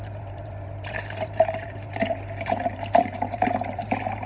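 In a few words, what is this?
liquid pouring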